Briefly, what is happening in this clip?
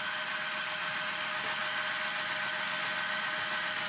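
A LEGO motor driving four LEGO pneumatic pumps runs steadily, pumping air into the air tanks against back pressure. Under this load the motor is drawing about 840 milliamps and running hot.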